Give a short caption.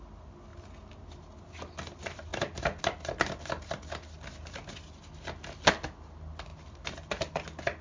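A deck of tarot cards being shuffled by hand, in three runs of rapid card clicks and flicks with short pauses between them.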